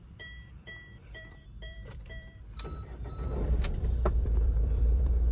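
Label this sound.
car engine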